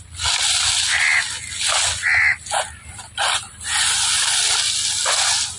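Dry crop stalks rustling and crunching in a run of uneven strokes as a wooden pitchfork rakes and tosses them. Two brief higher calls sound about a second and two seconds in.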